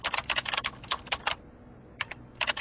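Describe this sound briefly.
Fast typing on a computer keyboard.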